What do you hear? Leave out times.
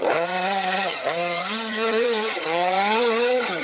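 HPI Baja 5T's 26cc two-stroke petrol engine with a Jet-Pro tuned pipe, revving up and down over and over as the throttle is worked, with a couple of short drops to a low note when the throttle is let off.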